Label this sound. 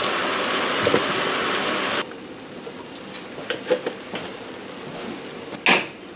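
cooking pan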